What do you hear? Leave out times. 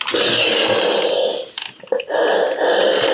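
Steam iron hissing out steam as it is pressed on knit fabric.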